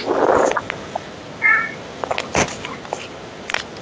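A short soft rush of noise, then a brief high-pitched call with a clear pitch, followed by a few sharp clicks.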